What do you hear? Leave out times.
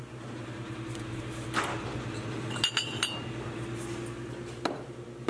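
Grocery-store ambience.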